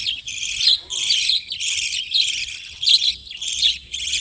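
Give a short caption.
A colony of budgerigars chattering: many rapid, high chirps and warbles overlapping without a break.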